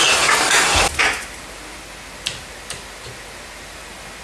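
Hot air rework station blowing with a steady hiss, which stops with a click about a second in. A few faint light ticks follow as metal tweezers touch the freshly soldered LED on the matrix board.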